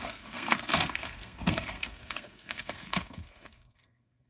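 Costume jewelry of metal chains and beads clinking and rattling as pieces are handled and dropped, a quick run of clinks that cuts off abruptly about four seconds in.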